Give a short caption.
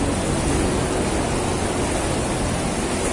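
Fast, shallow river water rushing over a choppy stretch, a steady hiss of flowing water.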